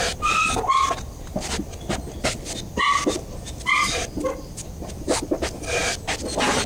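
Newborn piglets giving short, high squeaks, four in the first half, amid scattered clicks and shuffling in the farrowing pen.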